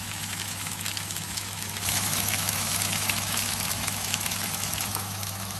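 Chicken Manchurian sizzling in a frying pan, a steady crackling that grows louder about two seconds in, with a low steady hum underneath.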